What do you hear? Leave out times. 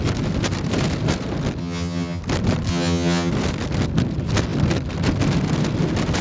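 Wind buffeting the microphone: a loud, low rumble that rises and falls unevenly with the gusts.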